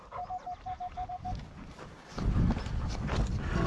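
Metal detector pinpointer beeping in a rapid run of short, even beeps at one pitch for the first second and a half, sounding on a target in the dug plug. A dog pants close by, and a louder rustle comes about two and a half seconds in.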